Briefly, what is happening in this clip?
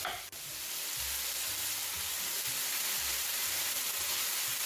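Bell peppers sizzling as they fry in olive oil in a stainless sauté pan.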